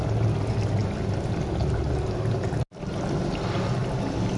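Chicken curry gravy simmering in a pot, bubbling steadily over a low hum. The sound cuts out for an instant about three seconds in.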